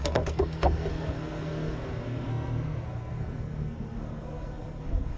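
A few sharp knocks and rattles in the first second as a fish is handled on a measuring board on a boat deck, over a steady low hum.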